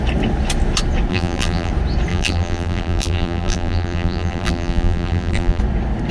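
Eating sounds: a spoon clicking and scraping against a stainless steel bowl of soup, with chewing and slurping, heard as a string of short, irregular sharp clicks over a steady low hum.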